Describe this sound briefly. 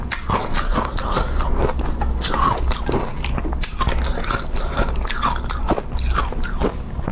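Close-miked crunching and chewing of packed shaved ice, bitten off in chunks: a dense, continuous run of crisp crunches.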